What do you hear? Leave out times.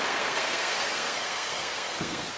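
Airbus A330 airliner's jet engines on final approach and landing, a steady rushing noise with a faint whine, mixed with wind on the microphone and surf.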